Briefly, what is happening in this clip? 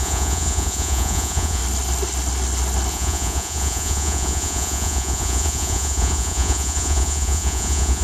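Steady outdoor background drone: an even, high-pitched hiss with a low rumble underneath, unchanging throughout, with no distinct bird calls.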